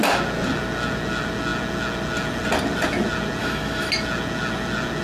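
Sharp clicks and clinks of hand tools and brass plumbing fittings being handled: one loud click just after the start, then a few lighter clinks. A faint steady hum runs underneath.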